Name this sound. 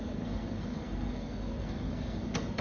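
drill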